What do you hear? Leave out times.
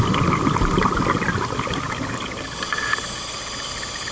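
Scuba diver breathing through a regulator underwater: a hissing inhale.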